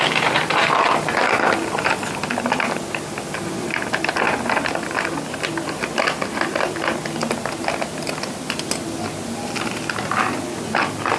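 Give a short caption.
Plastic snack packets crinkling and dry fried snacks (gram-flour jhuri bhaja strands and fried moong dal) pattering into glass bowls as they are poured, in irregular, fairly faint bouts of rustling and small clicks.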